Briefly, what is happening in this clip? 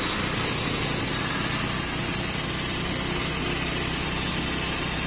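Auto-rickshaw's small engine running steadily as it drives along, heard from inside the open passenger cabin, with road and traffic noise around it.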